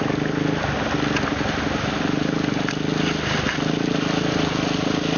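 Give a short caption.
Jeep Wrangler Rubicon engines running steadily as the Jeeps crawl along a muddy trail.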